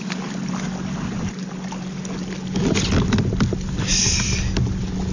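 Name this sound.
wind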